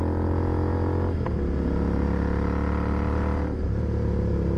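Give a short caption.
Royal Enfield Continental GT 650's parallel-twin engine running while riding, its note held steady and sagging slightly in pitch.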